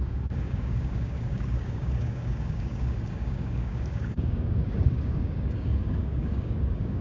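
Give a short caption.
Steady low rumble of a boat's engine.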